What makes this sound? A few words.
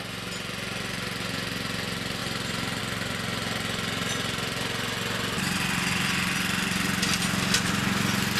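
lawn mower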